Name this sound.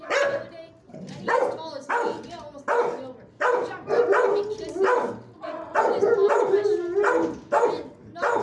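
dog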